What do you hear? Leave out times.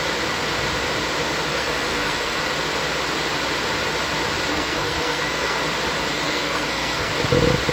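Steady faint hiss of the audio feed, with a few short faint thumps scattered through it.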